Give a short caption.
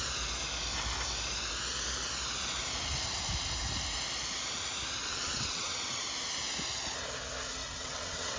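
Steam cleaner lance spraying a high-pressure jet onto stonework, a continuous hiss whose tone sweeps slowly up and down as the nozzle moves, over a steady low hum.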